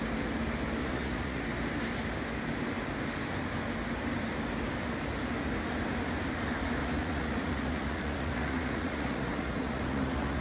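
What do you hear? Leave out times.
Steady road-traffic noise from a busy multi-lane city avenue: an even wash of engine and tyre noise from cars, trucks and motorcycles, with a steady low engine drone underneath.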